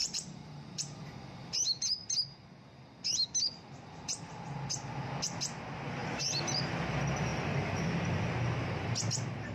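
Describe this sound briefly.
Van Hasselt's sunbird (kolibri ninja) calling.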